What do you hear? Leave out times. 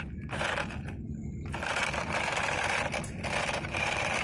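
Small electric drive motor and gearbox of a toy RC dump truck whining as it drives in four stop-start bursts.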